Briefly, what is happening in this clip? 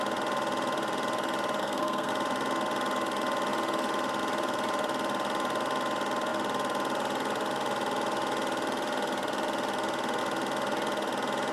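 Steady mechanical whir of a film projector running, with a constant thin whine near 1 kHz over an even hiss that does not change at all.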